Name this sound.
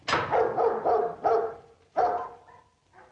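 dog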